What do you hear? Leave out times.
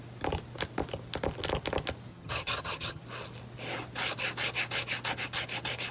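Posca paint marker tip scratching and rubbing over a painting board in quick short strokes.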